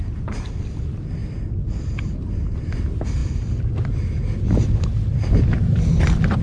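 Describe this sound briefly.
Wind buffeting the microphone in a steady low rumble, with many sharp knocks and scrapes of footsteps on loose riprap rocks.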